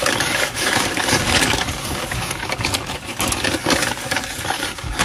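Crinkling and rustling of a fast-food paper wrapper being handled close to the microphone, an irregular run of small crackles and clicks with eating noises mixed in.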